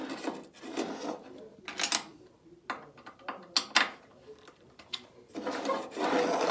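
A screwdriver turning a mounting screw in a wooden table-saw zero-clearance insert, and a metal torpedo level sliding and set down on the wood: irregular scraping and rasping with a few sharp clicks.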